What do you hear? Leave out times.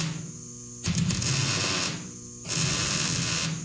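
MIG welder arc crackling while filling a plug weld, in three bursts.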